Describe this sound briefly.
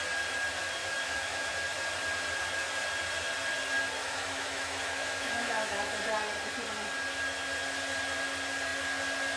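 Handheld hair dryer blowing steadily on a wet cat's fur, an even rush of air with a steady whine running through it.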